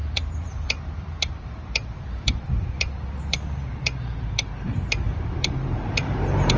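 Automotive plug-in relay clicking on and off in a relay tester, sharp even clicks about two a second over a low background hum. The steady clicking shows the cooling-fan relay is switching properly.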